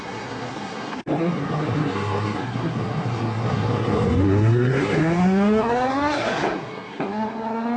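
Koenigsegg CCX's twin-supercharged V8 accelerating hard. After a low steady rumble, the engine note climbs steeply through the revs, drops at a gear change about six and a half seconds in, then climbs again as the car pulls away inside the tunnel.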